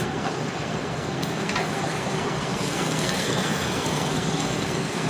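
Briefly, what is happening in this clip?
Steady background noise with a low hum, like distant traffic, with a few faint clicks as a plastic blender gearbox housing is handled.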